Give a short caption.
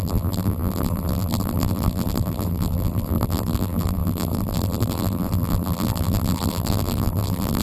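Steady low rumble of a mountain bike's tyres rolling over a gravel dirt road, with wind and vibration on the camera's microphone.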